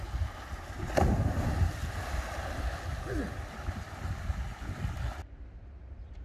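A person jumping into a swimming pool: one loud splash about a second in, followed by churning, splashing water. The sound drops abruptly to a much quieter background about a second before the end.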